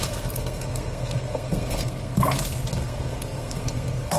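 Sauce-coated stir-fried sausages being served onto a plate with a ladle: a few soft wet squishes and light utensil clicks, the sharpest near the end, over a low steady hum.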